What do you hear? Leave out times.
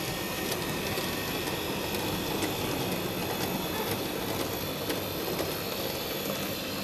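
N gauge model Class 37 locomotive running along the track with a rake of wagons.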